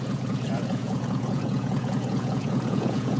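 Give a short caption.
Boat motor running steadily under way, with water washing along the hull.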